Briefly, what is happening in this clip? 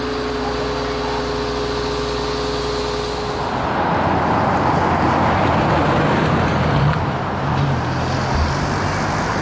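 Heavy haulage truck with a long load going by, its engine and tyre noise building as it approaches, with a faint high whine rising in pitch.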